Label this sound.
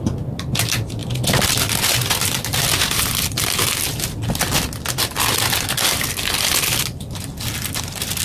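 plastic packet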